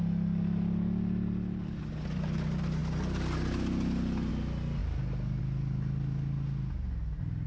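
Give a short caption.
Polaris Sportsman 850 ATV's parallel-twin engine running and revving as it drives with a front snow plow, the pitch rising and falling with the throttle.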